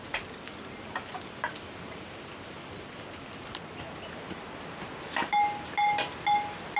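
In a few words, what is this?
metal clink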